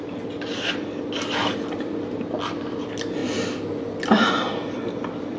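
A fork scraping and scooping mac and cheese out of a small paper side cup: several short scrapes spread over a few seconds, with one sharp click near the middle.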